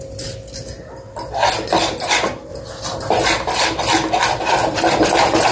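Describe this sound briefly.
Gram-flour bajji batter being beaten with a utensil in a plastic mixing bowl: fast, rhythmic wet slapping and scraping that comes in two spells, with a pause between them.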